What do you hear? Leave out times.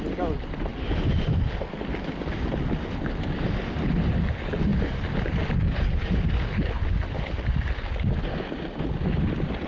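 Wind buffeting the microphone of a bicycle-mounted camera, over the uneven rumble of the bike rolling along a dirt trail.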